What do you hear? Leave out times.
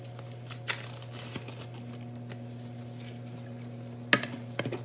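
Cooking utensils knocking and scraping against a nonstick pan while a simmering sauce is stirred.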